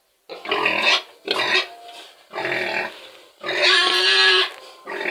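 A pig grunting five times in a row, each call under a second long, the fourth one longer and shriller than the rest.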